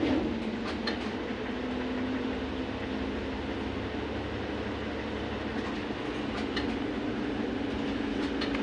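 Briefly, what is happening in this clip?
Inside a VMZ-100 trolleybus under way: a steady electric hum that shifts slightly in pitch as the speed changes, over road rumble, with occasional short rattles and clicks from the body.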